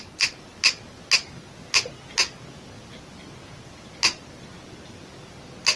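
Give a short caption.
Sharp clicks from a hot glue gun's trigger feed being worked: about a dozen in quick succession, slowing as they go.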